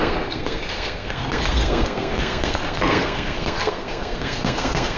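Kickboxing strikes landing on a padded target: a series of sharp smacks at uneven intervals, about a couple a second.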